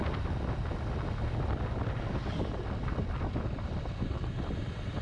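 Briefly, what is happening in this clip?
Motorcycle riding along at steady speed: wind rush on the microphone over a steady low engine drone.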